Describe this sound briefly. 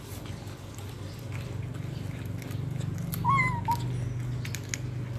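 Kitten eating raw meat: chewing and tearing clicks over a low steady rumble.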